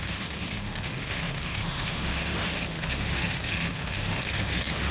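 Wind rumbling unevenly on a phone's microphone during a chairlift ride, with a faint crackling rustle over it.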